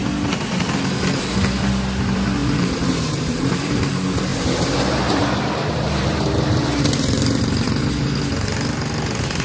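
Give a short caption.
Honda walk-behind lawn mower's single-cylinder four-stroke engine running steadily while it cuts through tall, overgrown grass.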